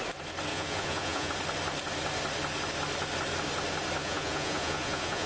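V8 engine idling with a steady, regular knock from the bottom end: a bad (spun) connecting-rod bearing, traced to the number 2 cylinder.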